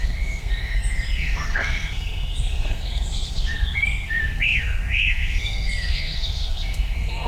Königsheide, Berlin - forest ambience at the pond
6:00 drone, cars, s-bahn trains, frogs, more birds, some bathing
Deutschland, 23 May 2020